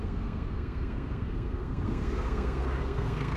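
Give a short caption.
Motorcycle engine running while riding through city traffic, steady for most of the time.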